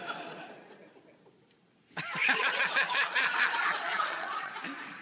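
Laughter breaking out suddenly about two seconds in, loud and close in quick repeated pulses, then dying away.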